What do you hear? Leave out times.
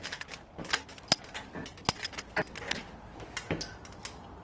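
Click-type torque wrench ratcheting on the cylinder head stud nuts of a 7.3 IDI diesel, a rapid run of ratchet clicks with a few louder, sharper clicks standing out, as each nut is double-checked at final torque.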